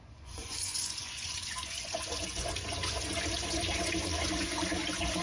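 Water running from a faucet into a sink, starting about half a second in and growing steadily. A water pump runs with a steady hum underneath.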